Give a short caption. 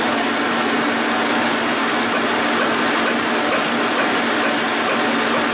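Water spray running inside an industrial aqueous parts washer.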